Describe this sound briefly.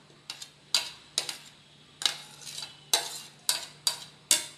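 A metal spoon scraping and clinking against a stainless steel mixing bowl as chopped leaves are pushed in and stirred through grated carrot and onion.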